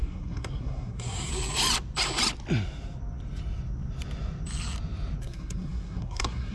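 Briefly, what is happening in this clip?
Cordless drill/driver running in several short bursts as it drives screws to fasten conduit straps to a soffit, its motor pitch falling and rising with the trigger.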